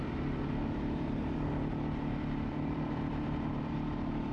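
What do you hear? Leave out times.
Segway Snarler AT6 L ATV's 570 cc single-cylinder four-stroke engine running steadily under way.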